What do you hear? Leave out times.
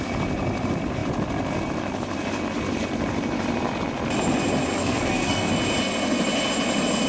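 Mil Mi-2 helicopter hovering low and flying with its twin turboshaft engines running: steady rotor noise with a fixed high whine.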